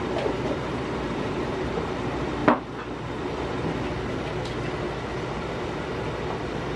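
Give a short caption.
Thick beef-broth gravy with sour cream, flour and beef bubbling in a pan as it comes to the boil and thickens, giving a few sharp pops over a steady hum.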